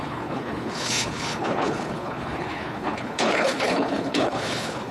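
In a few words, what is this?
grill basket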